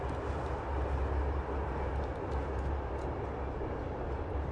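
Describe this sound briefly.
Steady rumble and hiss of a moving passenger train heard from inside the carriage, with faint scattered ticks.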